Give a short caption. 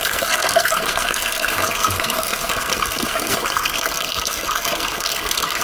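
Spring water running steadily from a fountain spout, a faint, even splashing.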